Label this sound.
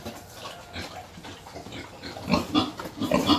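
wild boar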